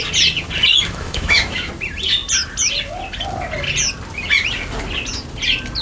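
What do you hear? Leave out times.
Small songbirds chirping in many short, high calls, with several louder flurries of calls and wing flutters.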